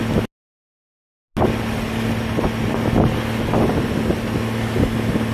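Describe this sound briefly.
Small motorboat's engine running steadily underway, with wind buffeting the microphone in irregular gusts.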